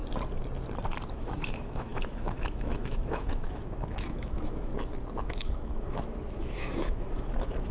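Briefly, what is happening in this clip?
Close-miked eating of a soft boiled dumpling: biting and wet chewing, with many sharp mouth clicks and smacks.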